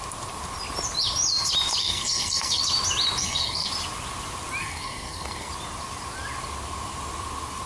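A faint, steady, high-pitched hum, like distant factory machinery, with a low rumble under it. About half a second in, a songbird sings a quick run of high, falling chirps for a couple of seconds, with one sharp click in the middle and a few scattered chirps after it.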